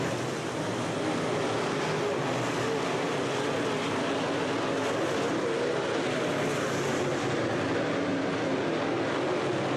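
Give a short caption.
A pack of UMP dirt modified race cars with V8 engines running at speed around a dirt oval. Their overlapping engines make a loud, steady sound throughout.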